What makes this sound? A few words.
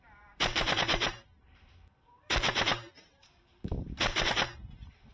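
toy gun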